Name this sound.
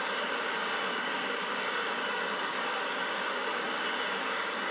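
static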